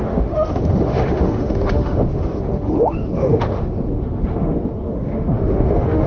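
Water sloshing and splashing around an action camera held at the surface by a swimmer, a dense churning wash of water noise. A short rising chirp cuts in about two and a half seconds in.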